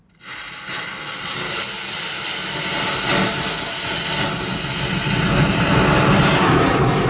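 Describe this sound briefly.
Firework tube burning on the ground, blowing a jet of flame and sparks.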